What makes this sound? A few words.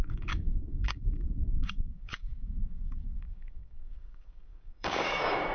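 pistol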